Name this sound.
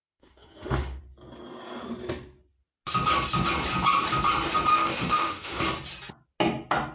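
metal file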